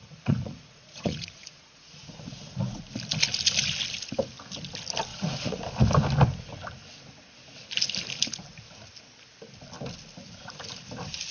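An Atlantic bonito splashing at the surface beside a kayak as it is reeled in, in two hissing bursts about three and eight seconds in. Scattered knocks and bumps on the kayak hull go with it, the loudest a low thump about six seconds in.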